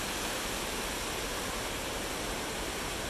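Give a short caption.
Steady, even outdoor background noise, a plain hiss with no distinct events in it.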